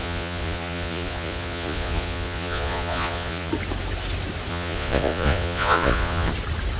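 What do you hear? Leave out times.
Shallow water disturbed by wading and net handling.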